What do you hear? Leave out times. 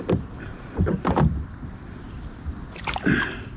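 A large chain pickerel thrashing in a landing net at the side of a kayak: a series of short, sharp splashes and knocks.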